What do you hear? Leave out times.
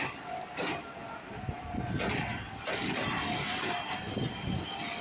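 Pakistan Railways passenger coaches of an arriving express rolling past, their wheels clacking and knocking irregularly over the rail joints over a steady rumble.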